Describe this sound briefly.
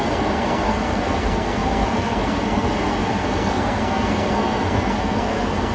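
Steady low rumble of a moving vehicle.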